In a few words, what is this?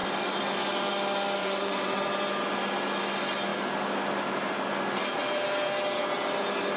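CNC router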